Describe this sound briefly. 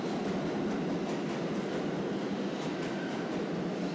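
Kawasaki R188 subway train entering an underground station.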